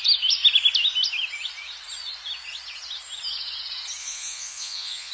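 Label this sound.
bird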